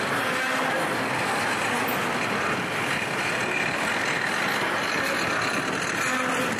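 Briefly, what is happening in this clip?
CSX welded-rail freight train rolling past with a steady rumble and clatter of wheels on track.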